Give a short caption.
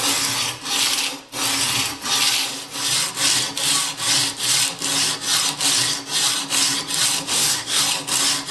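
Strip of abrasive paper rubbed back and forth by hand over the rusty iron of a WWI German Ersatz bayonet, scouring off rust.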